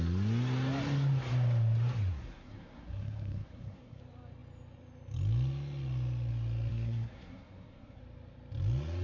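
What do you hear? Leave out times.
Off-road vehicle's engine revving hard again and again.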